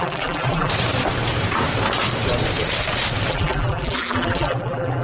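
Battered tempura sizzling and crackling in a commercial deep fryer's hot oil: a steady hiss with scattered sharp clicks, over a low steady hum.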